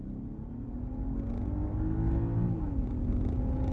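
2023 BMW 740i's turbocharged inline-six under full-throttle acceleration, heard muffled from inside the cabin. The engine tone rises under a low road rumble and grows louder, then drops about three seconds in as the transmission shifts up, and holds steady.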